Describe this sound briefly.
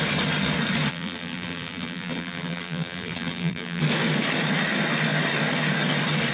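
Silicon carbide sharpening stone being lapped on a glass plate with loose silicon carbide grit and water.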